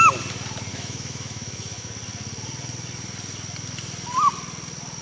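Baby macaque giving two short coo calls, each rising then falling in pitch, one right at the start and another about four seconds later. A steady low hum and a thin steady high tone run underneath.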